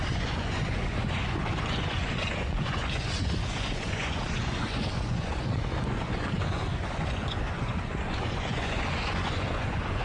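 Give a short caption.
Molten lava flowing: a steady deep rumble with a crackling hiss above it.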